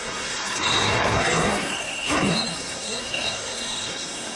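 BR Standard Class 5 steam locomotive 73082 giving two loud chuffs of exhaust steam, about a second and a half apart, over a steady hiss of steam escaping around its cylinders. A faint thin high squeal runs underneath.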